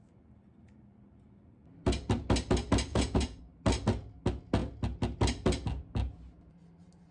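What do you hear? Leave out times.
Metal loaf pan full of cake batter rapped repeatedly down onto a folded cloth on the counter to level the batter.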